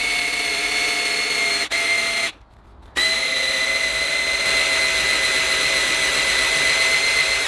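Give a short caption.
Workzone 18V cordless drill motor boring a 6–7 mm bit into a thick block of wood.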